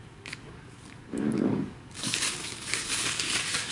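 Paper name slips rustling and crinkling as they are handled, starting about two seconds in, after a brief low sound.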